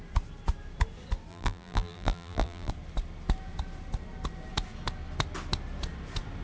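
A head massage by hand: the barber strikes the man's scalp with his clasped hands in a steady rhythm of sharp pats, about three a second, which grow softer in the second half.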